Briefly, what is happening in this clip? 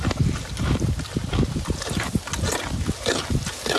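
A pony and dogs sniffing and breathing at close range, nose to nose, with scattered clicks.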